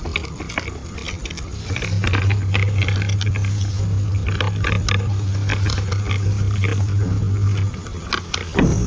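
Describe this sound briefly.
Toy tractor and loaded trolley rolling over gritty dirt, its small wheels crackling and clicking on grit and pebbles.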